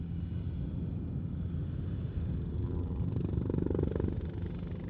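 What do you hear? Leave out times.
Eurocopter Tiger ARH attack helicopter in display flight, the steady thrum of its rotors and twin turboshaft engines swelling and fading as it manoeuvres.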